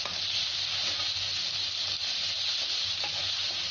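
Onions, green chillies and ginger-garlic paste with turmeric sizzling in hot oil in a kadai, with a steady hiss. A metal spatula stirring the mixture makes a few faint scrapes and taps against the pan; it is kept moving so the masala does not catch at the sides.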